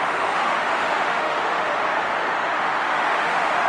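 Steady rush of heavy expressway traffic, tyres and engines of many cars passing on the lanes beside the platform.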